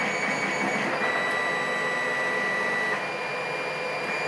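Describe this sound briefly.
Lock pick working the pins of a pin-tumbler lock cylinder under tension, with a few light clicks over a steady hiss and a faint high whine.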